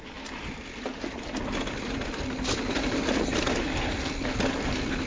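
Santa Cruz Megatower full-suspension mountain bike riding down a dirt trail: continuous tyre rumble with clicks and rattles from the bike over rough ground, and wind buffeting the microphone. It grows louder about a second in.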